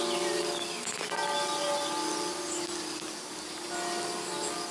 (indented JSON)
{
  "title": "Donzenac, France - Pentecôte à Donzenac",
  "date": "2015-05-25 12:00:00",
  "description": "La Pentecôte sonne au clocher XIIIème siècle de Donzenac, cité médiévale",
  "latitude": "45.23",
  "longitude": "1.52",
  "altitude": "206",
  "timezone": "Europe/Paris"
}